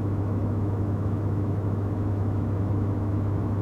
Niederaußem, powerplant - transformer station
hum and buzz of transformer station at powerplant Niederaußem near Cologne